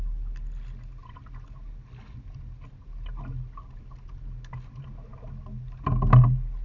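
Engine of a small Balinese outrigger fishing boat running low and steady, with light scattered clicks and a brief louder burst about five and a half seconds in.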